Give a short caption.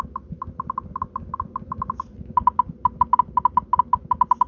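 Samsung Keyboard touch sounds on a Galaxy Note 10, played through a series of Keys Cafe touch-sound presets.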